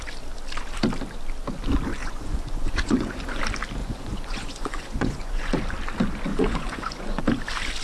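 A canoe being paddled: irregular paddle strokes with splashes of water and light knocks, over a steady low rumble.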